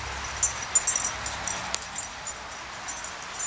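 Dogs at play on a lawn: brief dog sounds and a sharp knock about half a second in, over a steady outdoor hiss.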